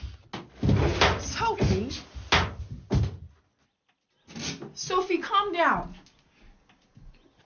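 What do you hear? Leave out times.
Voices without clear words, with several thumps and knocks.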